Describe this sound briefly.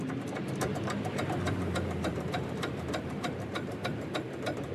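Harbor Freight pickup-bed crane being worked to hoist a portable generator off the ground.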